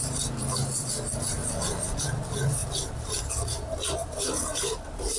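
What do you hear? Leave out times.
Metal ladle scraping and stirring around a wok in rapid, irregular strokes, over the sizzle of egg yolk frying in oil into crispy strands.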